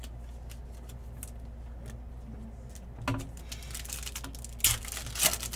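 Trading cards being handled and stacked on a table: light clicks and taps, with louder rustling clatters of cards about three and five seconds in.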